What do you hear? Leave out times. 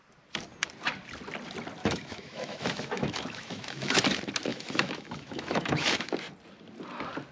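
A plastic Lifetime sit-on-top kayak being boarded and pushed off from a brushy bank: irregular knocks, scrapes and rustles of the hull and gear against branches, with water splashing and paddle strokes.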